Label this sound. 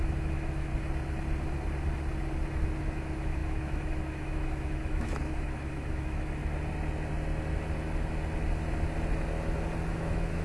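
scooter engine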